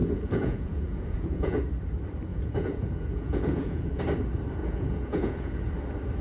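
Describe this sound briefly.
Electric passenger train running along the line: a steady rumble.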